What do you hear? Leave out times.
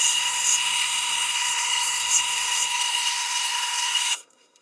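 Small wood lathe running with a steady whine while a hand-held turning tool cuts the spinning wooden blank, giving irregular short hissing scrapes as shavings come off.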